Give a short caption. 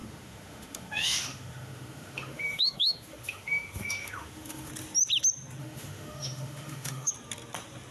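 Caged cinereous tit (gelatik batu) calling.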